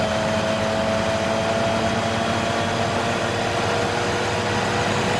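Steady engine and road noise of a semi truck cruising on the highway, heard from inside the cab, with a faint tone that slowly drops in pitch.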